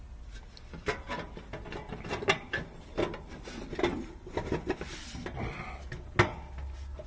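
Irregular knocks, clicks and scrapes of hands handling and fitting the sheet-metal service panel and wiring of an air-conditioning condenser unit, with one sharp click about six and a half seconds in.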